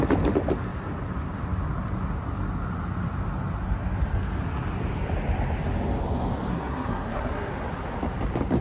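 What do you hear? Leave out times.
Cars driving over a railroad grade crossing.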